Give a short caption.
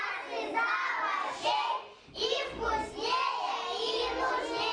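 A group of young children's voices together in unison, reciting a verse in chorus.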